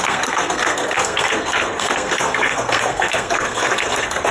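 Continuous applause from a crowd of children clapping their hands, many claps overlapping at an even level.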